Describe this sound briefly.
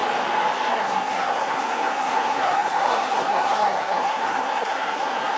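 Handheld gas torch burning with a steady hiss and a held tone as its flame is swept over wet epoxy to pop the air bubbles.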